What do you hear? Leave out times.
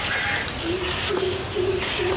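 A green banana's skin is shaved off against a boti blade in short, irregular scraping cuts. A dove coos in the background.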